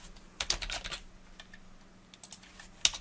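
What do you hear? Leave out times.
Computer keyboard keystrokes, scattered and irregular.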